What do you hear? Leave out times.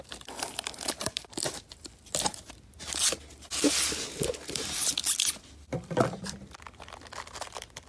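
Packing tape on a cardboard shipping box slit with a blade and torn away, the cardboard flaps scraping and knocking as they are opened. Irregular scrapes and sharp clicks.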